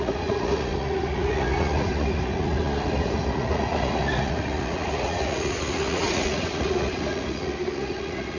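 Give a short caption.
Freight train of covered hopper cars rolling past: a continuous rumble of wheels on rail with a steady humming tone over it, and a few sharp clicks as wheels cross rail joints.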